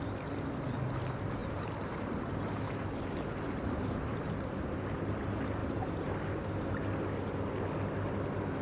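A boat engine running with a steady low hum over a continuous hiss.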